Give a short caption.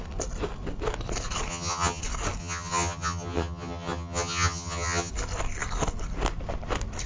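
Biting into and chewing chunks of white, frosty, snow-like ice, with dense crunching and crackling from bite after bite.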